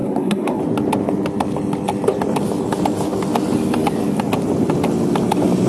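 A carriage horse's hooves clip-clopping on a paved road in a steady rhythm of about three to four strikes a second as it pulls the carriage, over a steady low drone.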